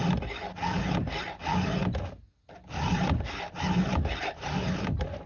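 A 7/32-inch round chainsaw file rasping across the cutter teeth of a Husqvarna 572 XP's chain in repeated hand strokes, each about half a second to a second long, with two short breaks as it moves on to the next tooth: sharpening the right-handed cutters.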